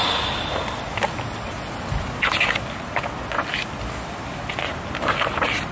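A puff of breath blown out at the start, fading over about a second, then faint scattered clicks and scrapes of a hardcover picture book being opened and its pages handled.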